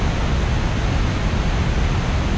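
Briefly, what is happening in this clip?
Iguazu Falls, water pouring down: a loud, steady rush of falling water.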